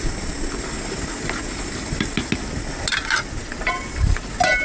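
Metal cookware clinking at a wood cooking fire: a few sharp clicks and knocks, then two short metallic rings near the end, over a steady hiss.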